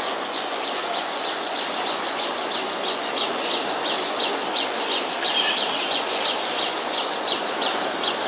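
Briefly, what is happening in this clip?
Insects calling steadily in several high, unbroken tones over a broad background hum.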